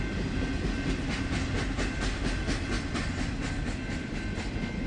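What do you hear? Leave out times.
Empty BNSF freight train passing.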